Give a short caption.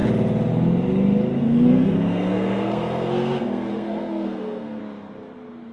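LS V8 exhaust through Flowmaster 50 Series Heavy-Duty mufflers as the Chevrolet C10 pulls away, the exhaust note fading as it goes.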